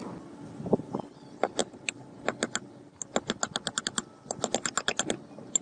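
A small hammer tapping on the metal action of a vintage double-barrel shotgun: several quick runs of light, sharp metal taps, about eight a second at their fastest, seating a part into the action.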